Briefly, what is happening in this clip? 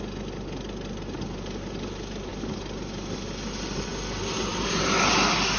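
Inside a car creeping through traffic in heavy rain: a steady low drone of the engine and rain.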